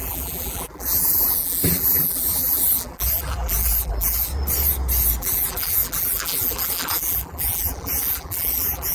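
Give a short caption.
Aerosol spray paint can hissing in repeated short strokes as paint lines are sprayed on a wall.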